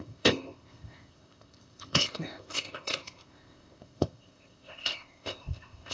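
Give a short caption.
Half-inch-drive socket ratchet with an 18mm socket working the tractor's front bracket nuts loose: irregular sharp metallic clicks and clinks.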